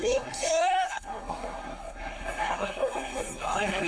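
A loud, high-pitched squeal rising in pitch, lasting about half a second and ending suddenly just over a second in, followed by talking.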